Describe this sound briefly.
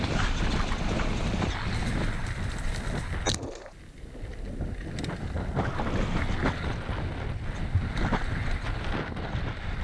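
Wind buffeting the microphone and knobby tyres rumbling over a dirt trail on a fast mountain-bike descent, with frequent knocks and rattles from the bike over bumps and roots.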